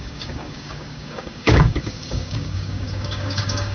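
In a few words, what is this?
sink cover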